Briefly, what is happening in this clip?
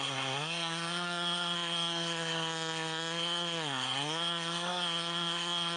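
Husqvarna 3120 two-stroke chainsaw with a 50-inch bar cutting the back cut in a large pine trunk.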